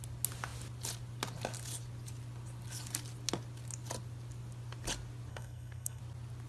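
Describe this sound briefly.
Clear glitter slime with pearl beads being poked and pressed by fingers: irregular sticky pops and crackles as it clings to and pulls away from the fingers and the table, over a low steady hum.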